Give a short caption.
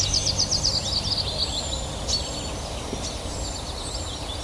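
Wild songbirds singing and chirping.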